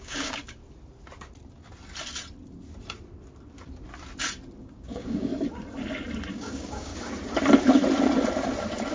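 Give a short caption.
Toilet flushing.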